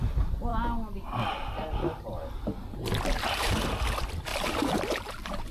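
Hooked redfish thrashing and splashing at the surface beside the boat, loudest from about halfway through for two to three seconds. A brief voice sounds about a second in.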